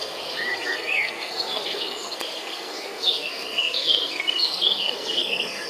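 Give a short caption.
A steady, high, fast-pulsing insect trill like a cricket chorus, with many bird chirps and calls over it that come in clusters.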